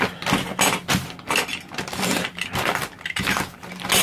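Irregular crinkling and clicking of plastic packaging and hard plastic miniature figures being handled, with one sharp, louder click near the end.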